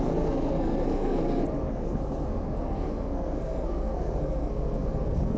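A fishing boat's engine running with a steady low drone. The sound drops a little in level about one and a half seconds in.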